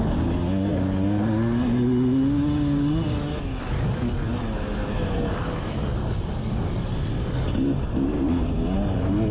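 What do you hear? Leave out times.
Two-stroke enduro motorcycle engine heard from on board, revving up in repeated rising sweeps as it accelerates and dropping back between them.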